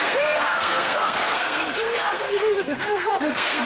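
Theatre audience laughing, a dense sustained wash of laughter with voices in it.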